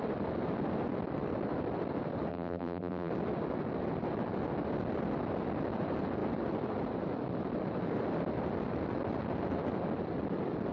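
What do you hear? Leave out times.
Aircraft in flight: a steady, unbroken rush of wind and engine noise on the microphone.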